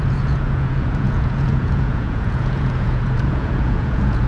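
Steady drone of traffic on an interstate bridge, with a constant low hum underneath and a few faint ticks.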